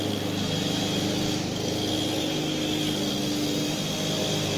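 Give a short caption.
Gas walk-behind lawn mower engine running steadily while cutting grass.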